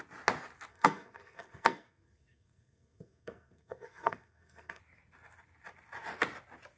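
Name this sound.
box cutting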